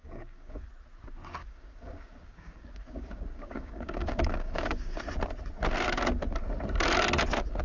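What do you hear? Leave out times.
Sea water sloshing and splashing around the camera over a steady low rumble.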